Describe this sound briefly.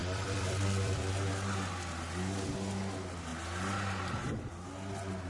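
Walk-behind lawn mower engine running steadily, its pitch wavering as it works.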